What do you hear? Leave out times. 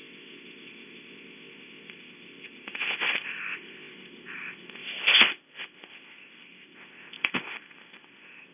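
Steady electrical mains hum on the nest camera's audio.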